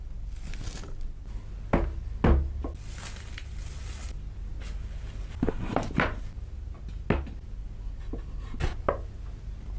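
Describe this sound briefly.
Dried herbs, mugwort leaves and shredded dried tangerine peel, crackling and rustling as handfuls are picked up and dropped into a woven bamboo tray. The sound comes as a series of crisp crinkly bursts.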